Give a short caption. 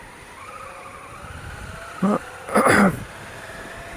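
Honda Africa Twin CRF1000L parallel-twin engine running at low speed through stop-and-go traffic, its pitch rising and falling as the throttle is opened and eased off, over steady wind noise.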